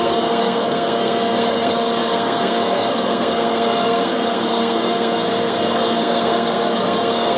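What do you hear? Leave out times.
Milling machine running a cutter that machines down a cast iron valve guide on a cylinder head: a steady motor hum under the continuous rasp of cutting.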